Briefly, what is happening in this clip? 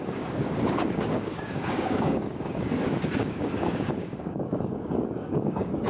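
Passenger train running on the rails: a steady rumble and rattle of the coach with the wheels clacking over the rail joints, heard through an open coach window.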